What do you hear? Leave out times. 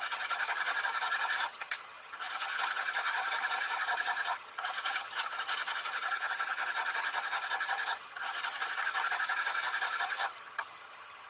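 Coarse 120-grit sharpening stone on an Edge Pro Apex guide arm scrubbing back and forth along the steel edge of a Bahco Companion knife.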